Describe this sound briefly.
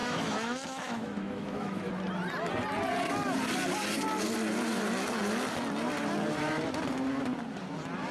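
Several touring cars racing on a dirt autocross track, their engines revving up and down in pitch as they accelerate and lift through the corners.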